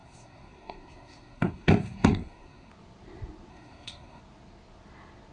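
Handling knocks from a glass touch light-switch panel being picked up and turned in the hand: three sharp knocks close together about one and a half seconds in, with a few faint clicks around them.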